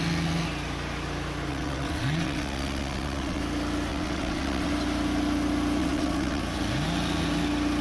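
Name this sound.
sawmill engine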